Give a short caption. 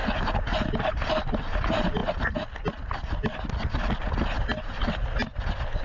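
Armoured vehicle on the move: a steady low rumble with frequent, irregular knocks and rattles close to the microphone.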